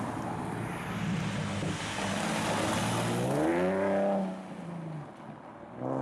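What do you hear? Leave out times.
Sports car engines revving and accelerating hard along a street.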